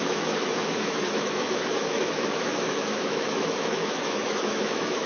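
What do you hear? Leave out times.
Steady, even background hiss with no distinct strokes or events.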